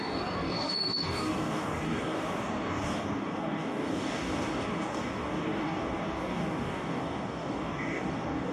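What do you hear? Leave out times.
Vehicle brakes squealing in a thin high-pitched tone over a steady street din.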